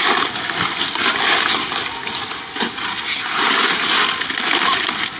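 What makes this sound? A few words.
dry leaves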